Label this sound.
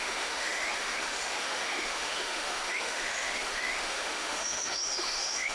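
frog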